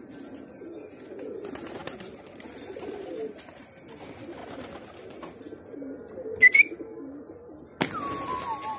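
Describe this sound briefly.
Many domestic pigeons cooing together, steadily.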